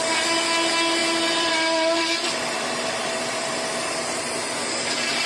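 Vacuum cleaner running with its hose nozzle held to a fresh cut in a plasterboard ceiling, sucking up the dust: a steady motor whine over the rush of air. A lower tone in the whine drops out about halfway and returns near the end.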